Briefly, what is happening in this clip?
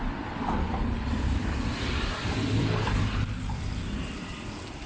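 Road traffic passing nearby.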